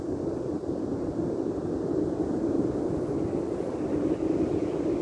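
Steady rumble of wind and breaking surf, an even noise with no distinct events.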